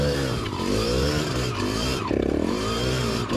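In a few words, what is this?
dirt bike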